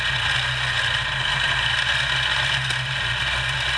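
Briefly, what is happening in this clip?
Quarter midget race car's small single-cylinder engine running steadily during a race, heard up close from on board the car.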